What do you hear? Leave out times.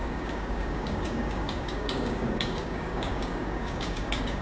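Scattered faint clicks of a computer mouse and keyboard in use, irregularly spaced, over a steady low hum.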